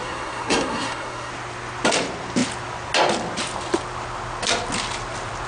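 Plastic water bottle thrown at a wooden deck rail, knocking sharply about six times, a second or so apart, over a low steady hum.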